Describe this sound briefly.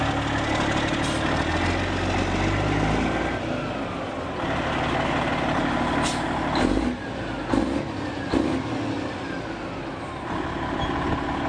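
Detroit Diesel Series 60 12.7-litre inline-six turbo diesel of a Freightliner Columbia semi truck running, its engine pitch stepping up and down repeatedly.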